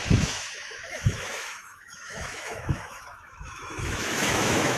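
Wind and surf on an open beach: a steady rushing hiss with low gusts buffeting the microphone, swelling louder about three and a half seconds in before falling away.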